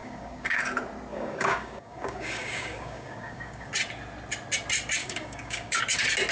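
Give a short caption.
An egg cracked and opened over a stainless steel tray, with a few sharp taps.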